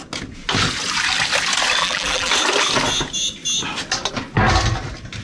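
Grated coconut squeezed by hand in a metal bowl of water to press out coconut milk: wet squelching, with liquid splashing and pouring. One sharp knock about four seconds in.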